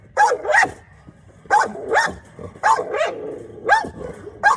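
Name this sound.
dog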